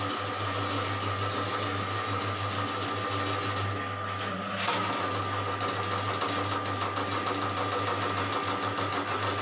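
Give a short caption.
Electric drain-cleaning machine running steadily, its motor humming as it spins a spiral cable into a clogged bathroom drain line.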